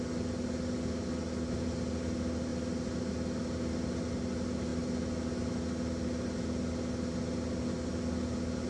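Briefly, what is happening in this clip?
Light aircraft's piston engine and propeller droning steadily in flight, heard from inside the cabin.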